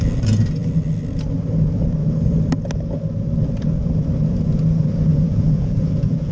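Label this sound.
wind noise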